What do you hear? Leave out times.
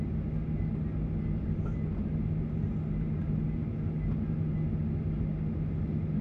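Steady drone of a Boeing 737-800's CFM56-7B jet engines at taxi idle, heard inside the cabin as the airliner taxis, with a few low held hum tones.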